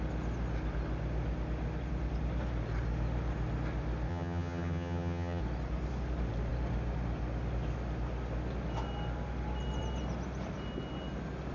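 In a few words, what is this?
truck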